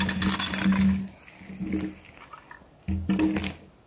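A man grunting with effort three times while heaving a log over with a log-rolling tool. The first grunt is the longest.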